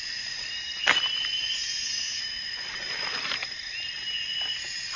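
Forest ambience: a steady high insect drone, with short high whistled calls recurring every couple of seconds and a sharp knock about a second in.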